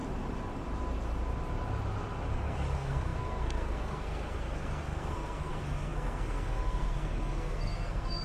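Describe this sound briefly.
Street traffic: car and bus engines running in a steady low rumble.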